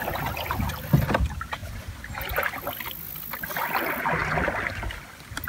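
Kayak paddle strokes in calm water, three strokes with the splash and drip of the blade entering and leaving the water. There is a sharp knock about a second in.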